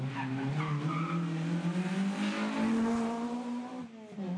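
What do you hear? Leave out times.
Honda Civic Type R rally car's four-cylinder engine at racing revs, its pitch climbing and falling as it changes gear and brakes.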